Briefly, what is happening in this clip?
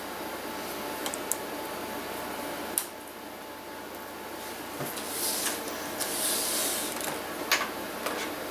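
Hands handling a laptop's display lid, giving scattered sharp clicks and a few brief rubbing scrapes, over a steady mechanical hum.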